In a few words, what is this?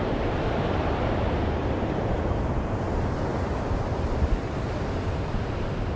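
river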